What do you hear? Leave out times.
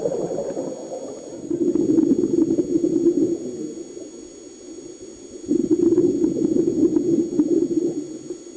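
Scuba diver breathing through a regulator underwater.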